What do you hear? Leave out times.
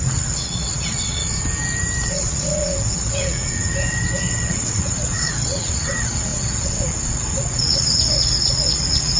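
Wetland ambience.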